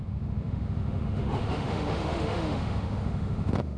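Motorcycle engine running low and steady at slow speed in traffic, with a brief wavering rise and fall in pitch in the middle and two short knocks near the end.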